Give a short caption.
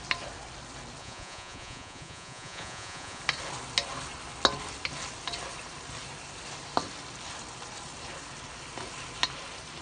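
Sliced beef sizzling steadily in a wok while a wooden spoon stirs it, with scattered sharp taps and scrapes of the spoon against the pan.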